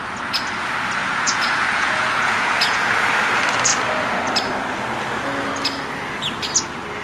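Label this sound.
bird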